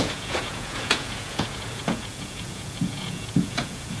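Dry-erase marker writing on a whiteboard: a string of faint, short taps and strokes, about eight in all, spread unevenly.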